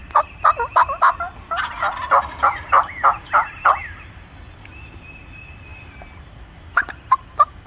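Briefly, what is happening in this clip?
Wild turkeys gobbling again and again.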